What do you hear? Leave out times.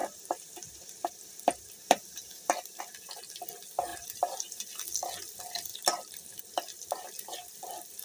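Onions frying in oil in an aluminium pot, a steady sizzle, while a metal spoon stirs them with frequent clinks and scrapes against the pot, some of them ringing.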